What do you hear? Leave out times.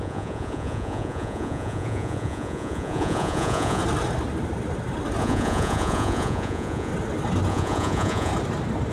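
A train of tank wagons hauled by Class 37 diesel locomotives pulling away past the listener, the locomotives' English Electric engines running under the steady noise of wagons rolling and wheels clacking over rail joints.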